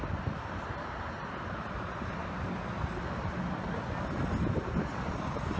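Wind buffeting the microphone, over a steady rumble of city traffic.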